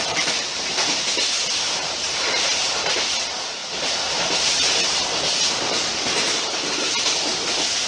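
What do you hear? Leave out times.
Running noise of a moving passenger train heard from the rear of its last coach: steady wheels-on-rail noise with clatter over rail joints and points.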